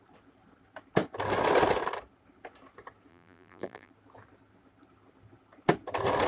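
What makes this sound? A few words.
sewing machine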